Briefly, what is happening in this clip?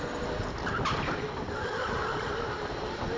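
Electric go-kart running at speed: the motor's whine rises and falls with speed over a steady rushing noise, with tyre squeal through the corners.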